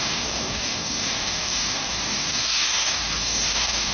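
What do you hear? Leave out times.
Steady hiss of a hose spraying water across freshly poured concrete, washing the surface paste off to expose the aggregate stones.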